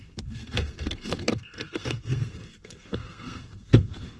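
Irregular clicks, knocks and rubbing of hands working tight-fitting rubber coolant hoses onto the heater core pipes, with one sharper knock near the end.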